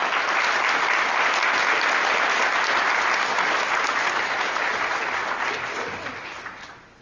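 Audience applauding, tapering off and dying away about six and a half seconds in.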